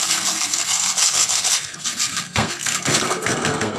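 Mung beans pouring out of a plastic bowl into a pot of water: a dense, rattling rush. About halfway through there is a knock, then a quick run of light ticks near the end as the last beans go in.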